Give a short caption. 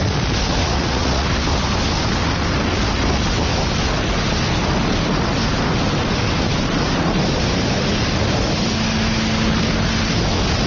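Snowmobile's two-stroke engine running on the trail under a loud rushing noise.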